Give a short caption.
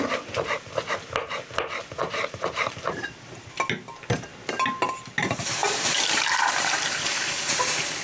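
A kitchen knife chopping cooked pork liver on a wooden cutting board in quick, uneven strikes.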